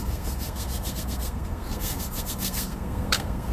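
Fingers squeezing and pressing into a bowl of fine scouring-cleanser powder, giving crisp, crunchy rubbing in two quick runs of several strokes a second, with one sharper crackle near the end.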